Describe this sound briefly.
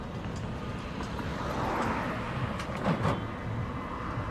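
Street traffic beside a tram line: a steady hum of vehicles and rail noise.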